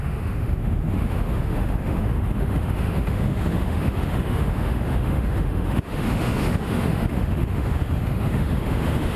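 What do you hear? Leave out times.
Wind buffeting an action camera's microphone held out on a selfie stick during a fast ski descent, a steady low rumble, with skis hissing and scraping over packed snow that swells in places as the skier turns.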